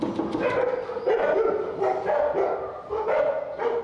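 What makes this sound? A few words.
dog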